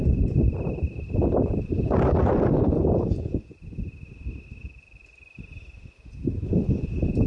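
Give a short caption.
Food frying in a non-stick pan, a wooden spoon stirring and scraping against it over a steady sizzle.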